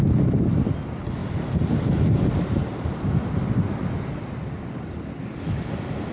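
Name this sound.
wind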